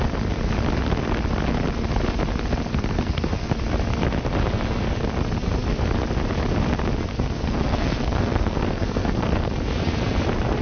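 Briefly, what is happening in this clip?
Small camera drone's propellers and motors running in flight, heard from the drone's own onboard camera: a loud, steady whirring hum with a faint steady tone, mixed with wind buffeting the microphone.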